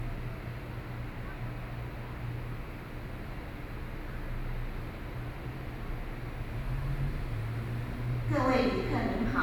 Station hall, Sony PCM D50+ Soundman OKM II